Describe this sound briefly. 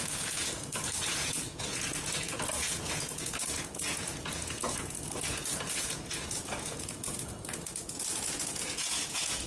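Whole spices (coriander seeds, cumin, dried red chillies, cardamom and cinnamon) rattling and scraping in a dry non-stick pan as they are stirred with a spatula while dry-roasting: a dense, irregular run of small clicks.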